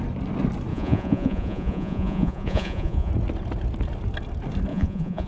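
Trek Roscoe 6 mountain bike ridden over a wooden plank boardwalk and onto dirt singletrack: a steady rumble of tyres and wind, with scattered clicks and knocks from the bike rattling over the bumps.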